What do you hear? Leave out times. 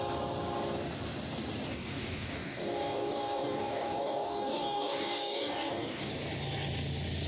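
Multi-chime locomotive air horn sounding long, long, short, long, the grade-crossing signal.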